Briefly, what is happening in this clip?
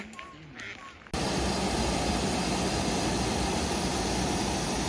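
Ducks quacking a few times.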